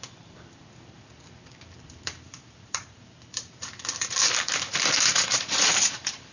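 Plastic packaging crinkling and crackling as it is handled and opened. A few scattered clicks come first, then a dense run of crackling about three and a half seconds in that lasts roughly two and a half seconds.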